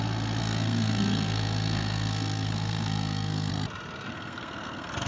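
Tractor diesel engine running steadily. About four seconds in it drops abruptly to a quieter engine hum.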